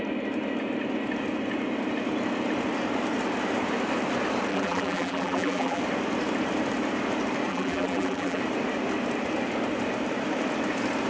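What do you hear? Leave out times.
O scale model freight cars rolling along model railroad track.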